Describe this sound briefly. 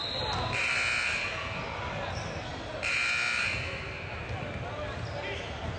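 Busy indoor basketball gym: a steady din of many voices echoing in a large hall, with basketballs bouncing and short high sneaker squeaks.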